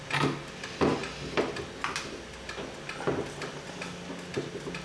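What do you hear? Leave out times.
Small screwdriver driving a screw into a laptop's plastic base cover.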